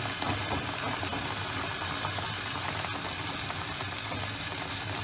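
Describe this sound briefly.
Pot of water at a rolling boil around blanching leafy greens: a steady bubbling hiss flecked with many small pops.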